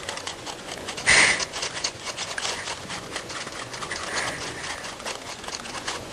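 A marmot chewing cabbage: a steady run of small crunching clicks, with one short, louder burst about one and a half seconds in.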